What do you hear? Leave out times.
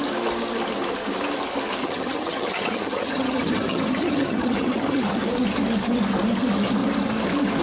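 Filet mignon steaks sizzling over hot charcoal on a Weber kettle grate during the final sear, a steady hiss.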